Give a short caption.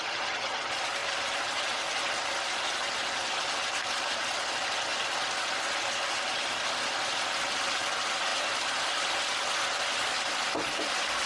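Squid and cucumber stir-fry sizzling steadily in a frying pan.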